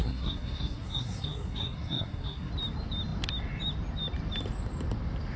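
A small bird calling a short high note over and over, about three times a second, stopping a little after four seconds in, over a steady low outdoor rumble.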